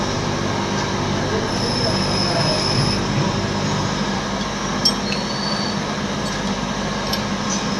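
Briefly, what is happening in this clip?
Steady mechanical hum and rumble of running machinery.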